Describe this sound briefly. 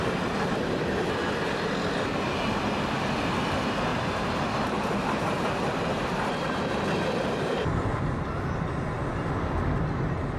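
Freight train of autorack cars rolling past, a steady noise of steel wheels on rails.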